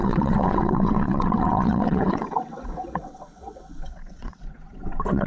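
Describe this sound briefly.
Open-circuit scuba breathing heard underwater.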